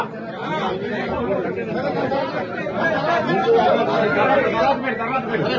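Chatter of a crowd of men, several voices talking over each other at once, with one man speaking Telugu above the rest.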